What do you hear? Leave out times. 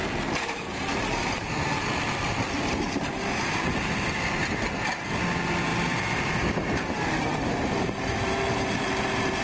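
Peterbilt 320 garbage truck's diesel engine running and revving up and down as the Heil Formula 7000 automated arm hydraulically lifts, tips and lowers a trash cart.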